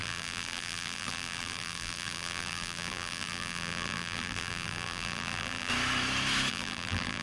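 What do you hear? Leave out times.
ATV engine running steadily as the machine rides a rough trail.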